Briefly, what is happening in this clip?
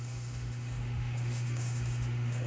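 Plastic baby rattle with small beads inside shaken in a few short bursts.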